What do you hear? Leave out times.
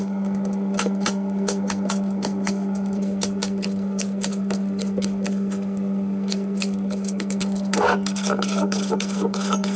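Kitchen knife chopping tomatoes on a plastic cutting board.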